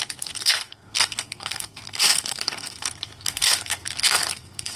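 Foil wrapper of an Upper Deck Series 1 hockey card pack being torn open and crinkled by hand, in a run of separate sharp rips and crinkles.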